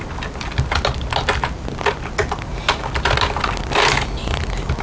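Typing on a computer keyboard: a run of irregular key clicks, several a second, with a short scuffing burst of noise about four seconds in.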